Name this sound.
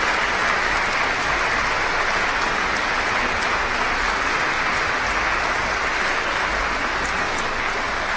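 applause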